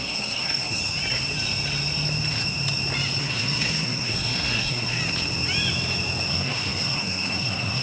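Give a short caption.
Forest insects droning steadily in an unbroken high-pitched whine.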